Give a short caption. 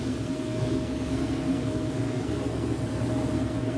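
A tour boat's engine running steadily underway, a constant drone with a steady whine over it, mixed with wind and water noise.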